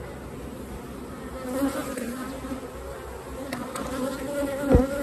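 A green metallic bee's wings buzzing as it takes off and hovers close by, a wavering hum that starts about one and a half seconds in. A short thump near the end is the loudest sound.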